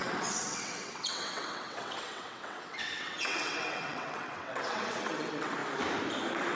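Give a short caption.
Table tennis balls clicking off bats and the table in rallies, short sharp ticks coming irregularly throughout, over a background of voices.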